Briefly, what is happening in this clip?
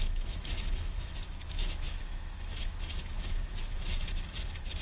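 Wind rushing over a helmet-mounted microphone, over the low running of a Suzuki V-Strom 650XT's V-twin engine on the move.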